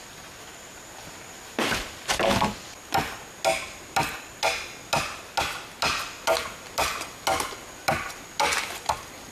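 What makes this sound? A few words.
wood chopping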